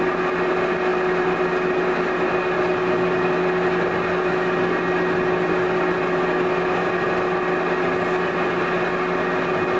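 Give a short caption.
Electric potter's wheel running at a steady speed, an unchanging motor hum with a steady tone in it, while clay is thrown on the wheel head.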